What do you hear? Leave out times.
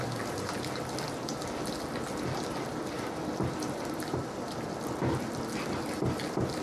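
Beer being poured from a can into a bowl of batter while a wire whisk stirs the wet, thick mixture, with several sharp clicks as the whisk knocks against the bowl.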